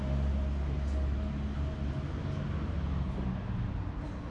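City street traffic: a steady low engine rumble from vehicles on the road alongside, over a general hum of street noise.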